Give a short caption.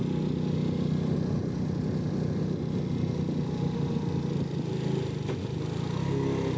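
An engine running steadily at a constant speed.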